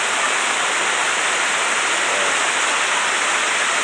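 Steady rush of water pouring over the dam into the gorge, an even hiss with no change in loudness.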